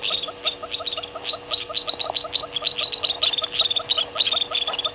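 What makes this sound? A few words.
animal calls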